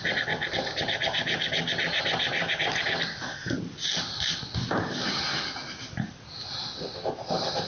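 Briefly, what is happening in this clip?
A coin scratching the coating off a paper scratch card in quick, rapid back-and-forth strokes.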